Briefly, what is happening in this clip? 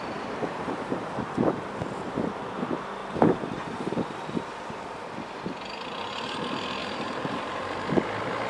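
Street traffic noise on wet, slushy roads.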